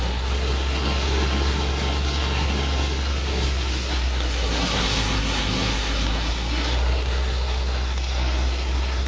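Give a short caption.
Motor of a small coaching launch running steadily, its pitch shifting down and back up several times as the throttle changes, with a rushing noise of wind and water over it.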